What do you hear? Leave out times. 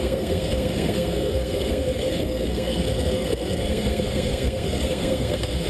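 SZ 33 037, a 2-10-0 steam locomotive, running along the line, heard up close from its side: a loud, steady rush of noise from the moving engine with no distinct exhaust beats.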